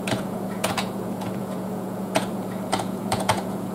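Computer keyboard keys being pressed in scattered, irregular clicks, as when typing a search, over a steady low hum.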